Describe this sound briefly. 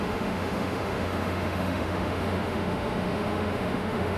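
Heavy tipper trucks' diesel engines, a Mercedes-Benz Actros among them, running steadily as the trucks drive, with a low hum throughout.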